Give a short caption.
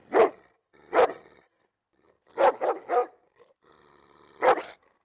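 Angry dog barking.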